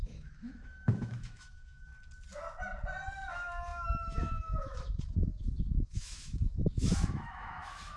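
A rooster crowing twice: a long crow that slides down in pitch at its end, then a second crow near the end. Underneath are low rustling and knocks, with a sharp thump about half a second in.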